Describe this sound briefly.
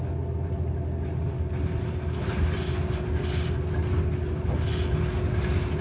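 Interior sound of a NABI 31-LFW transit bus under way: the low, steady drone of its Cummins Westport ISL G natural-gas engine and driveline, with a steady whine held over it. A few brief louder surges of noise rise over the drone.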